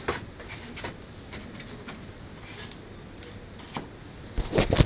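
Soft scratches and taps of hands handling a foam model-plane wing and flexing its hinged foam aileron, over steady hiss. Near the end, a short run of louder knocks with one sharp tap.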